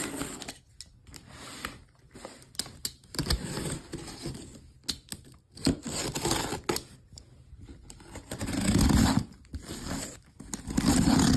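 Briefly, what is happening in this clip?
Packing tape being ripped and peeled off a cardboard box in irregular tears.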